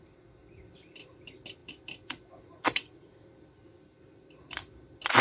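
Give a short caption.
Stick-welding arc: a few short crackling strikes as the electrode is touched to a metal pipe.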